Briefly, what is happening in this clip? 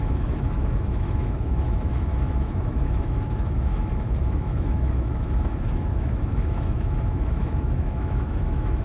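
Cabin noise of a Boeing 787-8 airliner during takeoff and initial climb.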